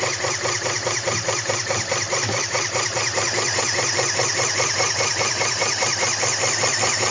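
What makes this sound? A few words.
pneumatic engine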